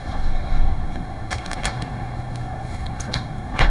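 A few light, scattered clicks and taps from hands at work on a tabletop, with the sharpest one near the end.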